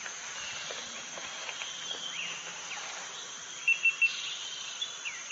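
Swamp ambience: a steady high insect drone with scattered short bird chirps. Three quick high pips about three and a half seconds in are the loudest sound.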